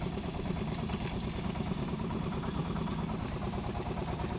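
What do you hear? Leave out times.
Diesel engine of a concrete mixer running steadily at a constant speed, with a few short sharp knocks now and then.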